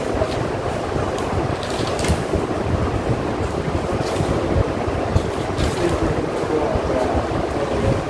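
A steady rushing noise, with a man's voice faint beneath it.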